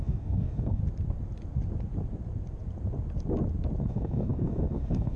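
Wind buffeting an action-camera microphone, a steady low rumble, with a few light clicks scattered through it.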